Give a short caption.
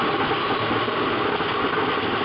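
Race car's engine running at speed, heard from inside the cockpit: a loud, steady, dense din of engine and drivetrain with road noise from the dirt track.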